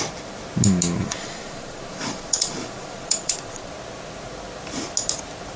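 Computer mouse button clicks, mostly in quick pairs, four times over a few seconds. About half a second in, a short low hum of a voice comes with the first pair.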